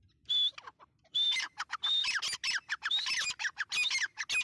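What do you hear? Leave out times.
Gray francolin calling loudly.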